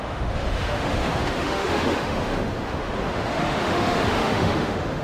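Small surf breaking and washing up on a sandy shore, the hiss swelling and easing every couple of seconds, with wind rumbling on the microphone.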